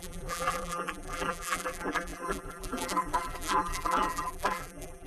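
Charcoal briquettes clattering out of a metal scoop into the steel firebox of a kazan stove, with the scoop scraping and ringing against the metal in a run of knocks and clinks.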